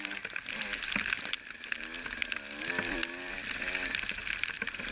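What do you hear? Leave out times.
Dirt bike engine revving, its pitch rising and falling again and again with the throttle as the bike rides a trail, over a steady rush of wind and tyre noise.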